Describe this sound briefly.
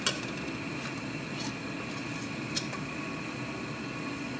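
Metal spatula knocking and scraping against a wok during stir-frying.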